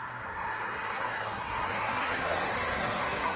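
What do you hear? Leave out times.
A car driving past on the road.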